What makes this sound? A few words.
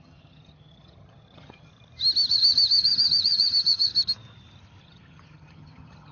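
whistle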